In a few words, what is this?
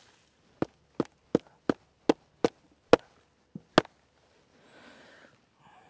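clicks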